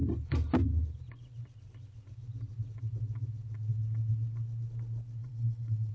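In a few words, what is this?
barn owl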